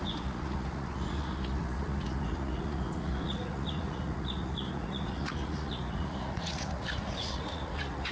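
Short, high chirps repeating roughly twice a second, each falling slightly in pitch, over a steady low rumble, with a few faint clicks.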